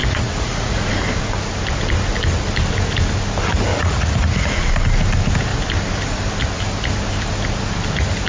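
Stylus pen tapping and scratching on a drawing tablet during handwriting: a scatter of light, irregular clicks over a low steady hum.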